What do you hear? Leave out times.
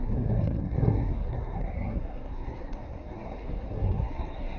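Two-stroke petrol engine of a large-scale RC car running, heard from a camera on board, its pitch wavering up and down with the throttle over a heavy low rumble.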